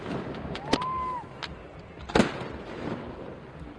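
Aerial firework shells bursting in the sky: three sharp bangs, the loudest about two and a half seconds in, with a few faint crackles between them.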